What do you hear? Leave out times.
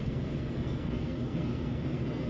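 Steady low background hum, like machinery running in the room.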